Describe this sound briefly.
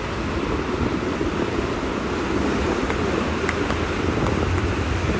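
Ocean surf breaking and washing onto a sandy beach: a steady rush of waves, with wind rumbling on the microphone.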